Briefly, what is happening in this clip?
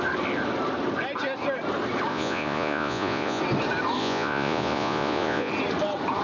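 Spinning coaster car rolling along its steel track, a steady rumbling noise with indistinct voices behind it.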